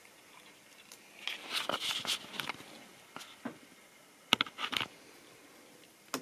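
Scattered light clicks and knocks of handling as the camera is set down on the model railway layout: a quick cluster about one and a half seconds in, a louder pair of knocks around four and a half to five seconds in, and one more click near the end. No train is running.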